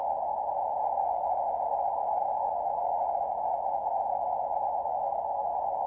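Steady, narrow hiss of receiver noise from a Lab599 TX-500 transceiver's speaker. A narrow filter confines it to a mid-pitched rush. It is the noise a K7QO noise bridge feeds into the receiver while a magnetic loop antenna's tuning capacitor is turned for minimum noise.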